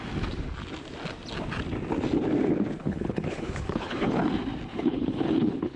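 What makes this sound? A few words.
snowboard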